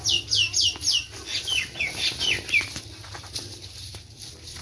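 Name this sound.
bird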